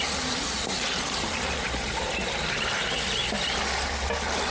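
Mixed vegetables frying in a metal pot with a steady sizzle, a wooden spatula stirring them and knocking against the pot a few times. It is the frying stage of a vegetable pulao, before the rice is added.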